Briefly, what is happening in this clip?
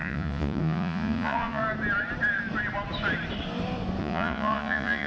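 Several autograss race cars' engines revving together as the pack races around the dirt oval, their pitches rising and falling as the cars accelerate and ease off.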